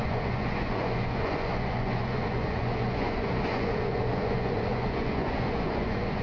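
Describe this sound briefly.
Meitetsu Hiromi Line electric train running, heard from inside the passenger car.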